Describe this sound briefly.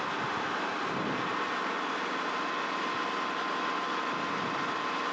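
Helicopter cabin noise in flight, heard through the headset intercom feed: a steady hiss with a thin, steady whine running through it.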